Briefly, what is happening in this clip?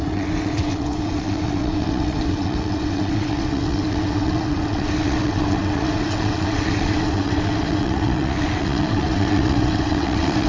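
New Holland TC5050 combine harvester running with a steady engine note, getting slowly louder.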